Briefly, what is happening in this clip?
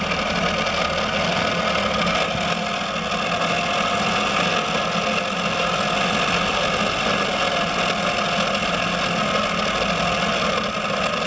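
Meccano model of a horizontal steam engine running steadily: the small electric motor that drives it and its metal crank and piston-rod linkage make an even mechanical whir.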